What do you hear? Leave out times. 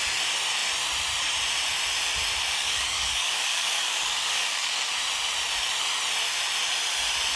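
Handheld gas torch burning with a steady hissing flame, heating a steel wrench for hot bluing.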